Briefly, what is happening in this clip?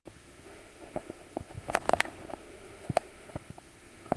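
Water lapping and plopping against a kayak hull.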